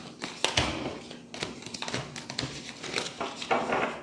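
A deck of tarot cards being shuffled by hand: soft, irregular flicks and rustles of card against card.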